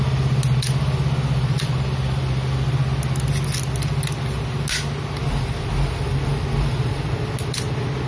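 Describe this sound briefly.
Sharp, separate mechanical clicks from a vintage Agfa camera being worked by hand, about eight of them spread unevenly.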